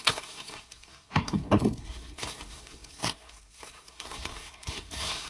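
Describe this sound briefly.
Plastic packaging of a diamond painting kit crinkling and rustling as it is handled, in irregular sharp crackles and clicks.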